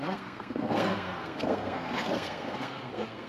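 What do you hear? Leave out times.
Several 85cc two-stroke dirt bike engines revving.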